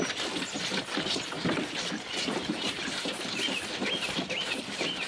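Crowded calves jostling against a chain-link gate and feeder, with rattling and knocking throughout and one loud knock about one and a half seconds in. Birds chirp over it.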